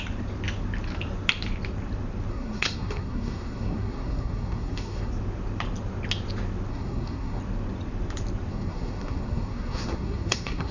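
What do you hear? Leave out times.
Close-up eating sounds of seafood eaten by hand: chewing, with scattered sharp cracks and clicks of crab shell being pulled apart, over a steady low hum.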